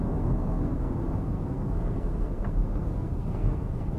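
Steady low rumble of a Fiat Uno Economy driving at moderate speed, engine and tyre noise heard from inside the cabin.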